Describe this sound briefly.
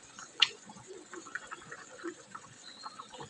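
A pot of chicken soup simmering, with faint bubbling pops throughout.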